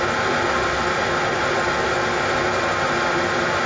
Sound effects > Objects / House appliances
Japanese-style toilet seat drying function
This is the drying function recorded from a Japanese-style toilet seat (bidet).
seat, Japanese, drying, style, toilet, bidet